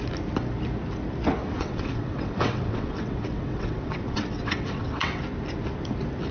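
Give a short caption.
A person chewing a mouthful of food, with scattered small clicks and smacks over a faint steady room hum.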